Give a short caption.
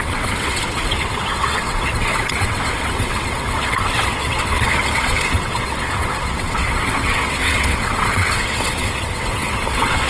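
Water splashing and sloshing against a plastic sit-on-top kayak's hull as it is paddled through choppy sea, swelling with each stroke over a steady low rumble.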